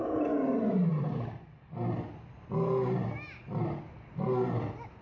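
Male lion roaring: one long call about two seconds long that falls in pitch, followed by a series of shorter grunting calls about a second apart.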